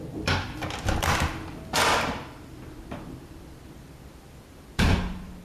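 Panelled wooden door being opened by hand: a run of latch and knob clicks, a louder knock about two seconds in, and another sharp knock near the end.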